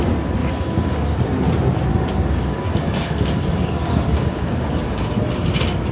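Steady low rumble of city traffic, with a faint steady hum and a few brief light clatters.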